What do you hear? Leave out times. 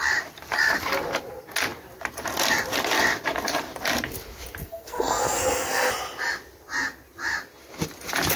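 A dog's metal chain rattling and clinking in irregular bursts as the chained puppy moves about, with scattered knocks.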